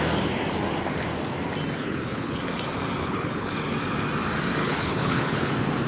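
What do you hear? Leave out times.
Road traffic along a busy street: motorcycle and vehicle engines with tyre noise, swelling as vehicles pass close by.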